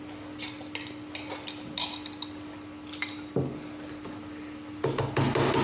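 Chopsticks and a fork clinking and tapping lightly against glass bowls while noodle soup is eaten, over a faint steady hum. Near the end comes a louder, rapid run of slurping as noodles are sucked in.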